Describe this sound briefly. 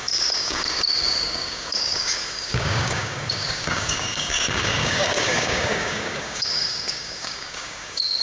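Football being kicked and bouncing on a sports-hall floor, about ten sharp strikes that echo in the big hall. Players' voices and calls run underneath.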